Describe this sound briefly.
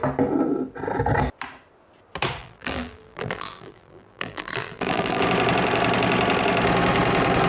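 Scissors cutting through linen cloth in a series of separate snips.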